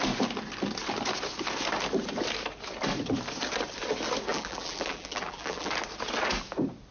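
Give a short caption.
Sheets of paper rustling and crumpling as they are handled and flung about, full of sharp crackles.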